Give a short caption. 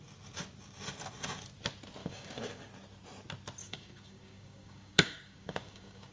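Small knife slitting and scraping along packing tape on a cardboard box, with scattered clicks, sharp ticks and rustles of tape and cardboard.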